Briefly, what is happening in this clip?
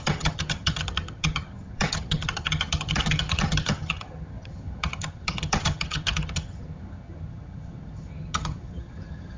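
Typing on a computer keyboard: bursts of rapid keystrokes, with pauses and single key presses between them, over a low steady hum.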